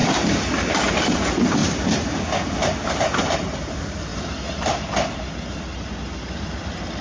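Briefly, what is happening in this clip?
Class 350 electric multiple unit moving away.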